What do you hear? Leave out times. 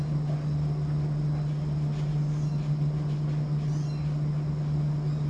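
A few faint kitten meows over a steady low hum.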